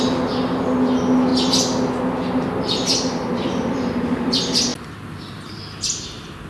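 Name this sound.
bird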